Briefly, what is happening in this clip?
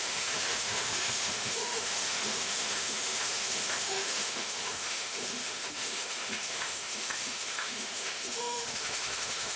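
Laser cutting machine hissing steadily as its cutting head's assist-gas jet cuts sheet metal.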